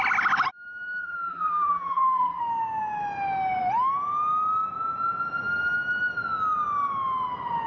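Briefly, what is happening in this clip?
Ambulance siren switching between its modes.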